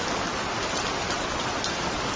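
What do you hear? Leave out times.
Steady rain falling on foliage and wet ground, with many sharp single drop taps standing out from the hiss.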